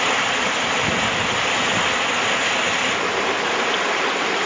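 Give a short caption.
Steady rushing of a small waterfall pouring between boulders into a rock pool. It starts and stops abruptly at edits.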